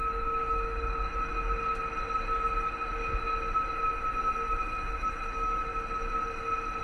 Soundscapes > Urban
AMBUrbn-Contact Mic street noise near a lamppost SoAM Sound of Solid and Gaseous Pt 1
There is one sound of my first test field recording Library "Sound of Solid and Gaseous Pt.1" with Zoom H4e and Contact mic by IO Audio. Wish it will be useful! Record_by_Sound_of_Any_Motion SoAM
contact, metal